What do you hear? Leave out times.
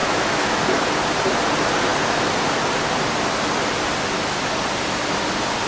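Steady, even hiss of background noise with no distinct sounds standing out.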